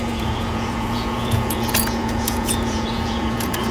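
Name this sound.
machine hum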